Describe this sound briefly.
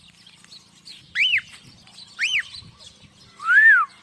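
Three loud whistles, each a quick rise and fall in pitch.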